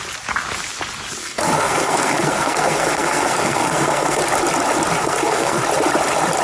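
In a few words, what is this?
stream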